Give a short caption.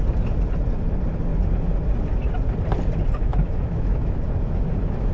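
Diesel engine of a Peterbilt 379 semi tractor running steadily under a heavy oversize load, with road and wind noise.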